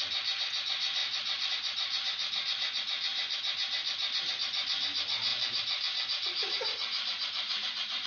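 Märklin model steam locomotive running on its layout: a steady, fast, evenly pulsing hiss, like the steam chuff of its sound unit.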